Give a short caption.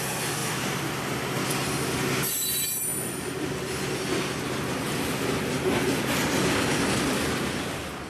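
Horn of Toledo, Peoria & Western diesel locomotive 4056 sounding a chord of several notes in two long blasts.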